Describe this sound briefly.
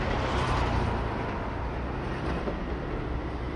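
Korean diesel railcar train running on the rails with a loud rushing noise.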